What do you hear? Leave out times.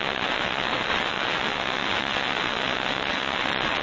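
Loud, steady rushing noise of airflow over the onboard camera microphone of a small RC plane in flight, with no clear motor whine.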